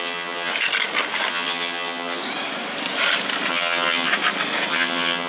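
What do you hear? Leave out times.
Outdoor ambience.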